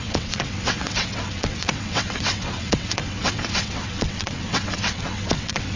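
Vinyl record surface noise with no programme playing: irregular crackles and pops from the stylus in the groove, several a second, over a low hum and hiss. Near the end the crackle stops suddenly and only a fainter steady hiss remains.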